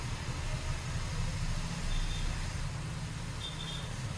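Hot air rework blower running steadily, a low rush of air, as it heats an eMMC chip until its solder melts for removal.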